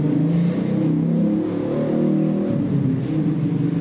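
An engine running steadily, its pitch wavering slightly up and down.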